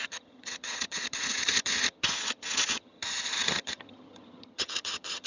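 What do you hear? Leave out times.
Die grinder running steadily against the cast-aluminium foot of an electric motor, grinding it clean for welding, with a steady high tone.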